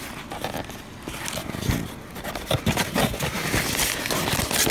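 Hands rummaging in a cardboard shipping box, crinkling and rustling the packing material with scattered sharp crackles and taps. The handling grows busier and loudest near the end.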